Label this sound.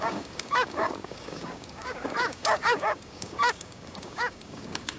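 dog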